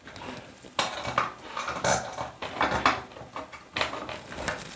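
Light metal clinks and rattles from a vanity-light mounting bracket and its screws being handled against an electrical box, with sharp clicks about a second apart.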